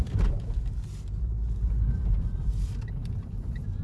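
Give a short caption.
Steady low rumble of a car on the move.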